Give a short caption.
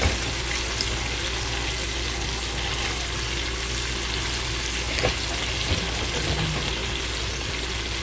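Flour-coated chicken wings deep-frying in a pan of hot oil: a steady hiss and crackle of bubbling oil.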